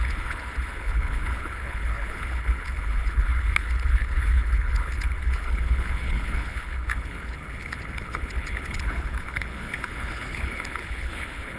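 Snowboard sliding over packed snow: a steady scraping hiss with a few sharp scrapes of the edge, about 3.5 and 6.5 seconds in. Wind rumbles on the microphone underneath.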